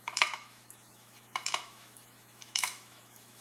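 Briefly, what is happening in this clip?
Brass lock pins clicking out of an Arrow KIK cylinder's plug onto a wooden pin tray during disassembly.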